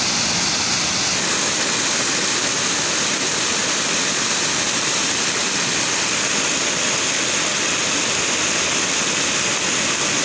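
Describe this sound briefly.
Swollen, muddy floodwater rushing and churning down a rocky stream channel in a steady, unbroken wash of noise.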